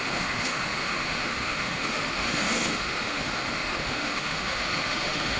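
Engine of a small tracked rice harvester running steadily while the machine is driven up the loading ramps.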